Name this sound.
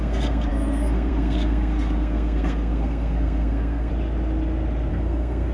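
truck engine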